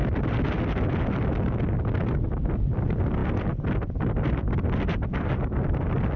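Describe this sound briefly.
Steady wind buffeting on the microphone of a camera moving downhill at skiing speed, a loud, rushing roar with no break.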